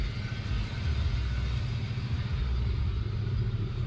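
Pickup truck engine running, a low steady rumble that grows a little louder about a second in.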